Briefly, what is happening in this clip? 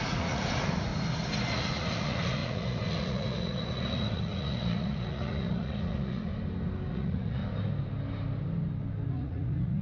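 A C-17 Globemaster III's four turbofan engines at takeoff power as it rolls down the runway and climbs out.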